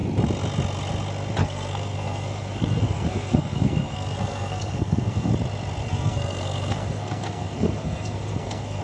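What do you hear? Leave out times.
Diesel engines of a JCB backhoe loader and a tractor running steadily while the backhoe digs and loads soil.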